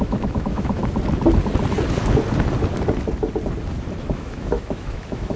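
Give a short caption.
Choppy water splashing and slapping against the hull of a small boat as it moves across the lagoon, a steady rush of dense little splashes.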